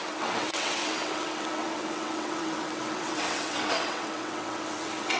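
Finn-Power F5-25 SB CNC punching machine running: a steady mechanical hum with one constant low tone and a few brief swells of louder noise.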